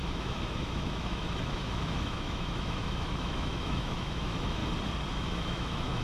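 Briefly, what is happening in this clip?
Harley-Davidson Sportster's air-cooled V-twin engine running steadily at cruising speed, with wind and road noise, no change in pace.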